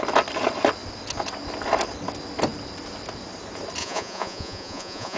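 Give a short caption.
A steady high-pitched insect trill, typical of crickets, with intermittent clicks, rattles and a few dull knocks from copper magnet wire being hand-wound onto a stator coil on a hand-cranked winding jig.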